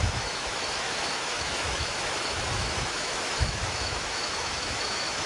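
Steady rushing noise of wind and rain outdoors, with occasional low gusts buffeting the microphone.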